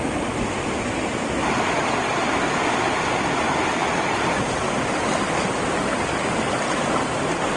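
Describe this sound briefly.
Mountain stream rushing over rocks and cobbles: a steady noise of flowing water that changes abruptly in loudness and tone several times.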